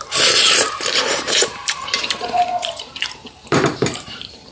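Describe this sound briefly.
Scattered clicks and knocks of handling.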